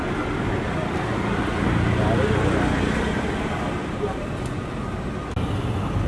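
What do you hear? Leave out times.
A car driving slowly past close by.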